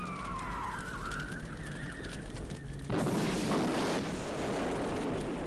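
A high gliding tone that falls and then rises, then, about two and a half seconds in, a sudden loud car explosion in a film scene, followed by the steady noise of fire.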